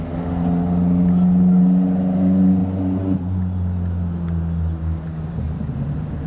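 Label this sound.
engine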